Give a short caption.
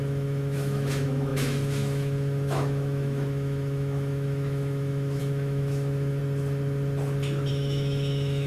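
Steady electrical hum with several even tones.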